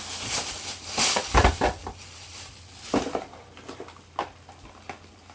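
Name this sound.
plastic bag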